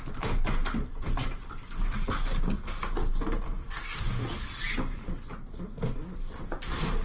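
Cardboard shipping case being handled and opened, then a cardboard tray of trading-card tins pulled out of it. Irregular knocks and clicks, with bursts of cardboard scraping and rustling about halfway through and near the end.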